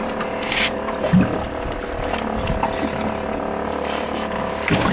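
Small boat's engine running with a steady drone, with a couple of brief low knocks.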